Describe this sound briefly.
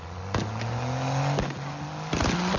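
Fireworks banging and crackling in a rapid irregular string.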